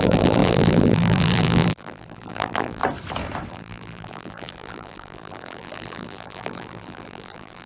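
Boat's engine droning steadily under loud rushing bow water and wind noise on the microphone. About one and a half seconds in, an abrupt cut to much quieter light wind and soft water lapping against the hull.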